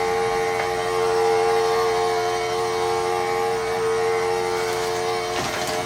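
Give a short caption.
Samsung cordless stick vacuum with its twin-pad spinning mop head running with a steady mechanical whine, pitch unchanging.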